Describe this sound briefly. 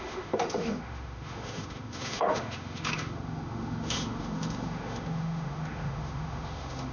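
A few sharp knocks and clinks as a Kawasaki KMX125 expansion-chamber exhaust pipe and a flat object held against it are handled on a concrete floor.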